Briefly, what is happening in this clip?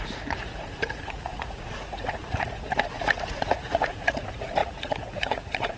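Bird dog lapping water from a squeeze bottle held to its mouth: a quick, irregular run of wet smacking clicks.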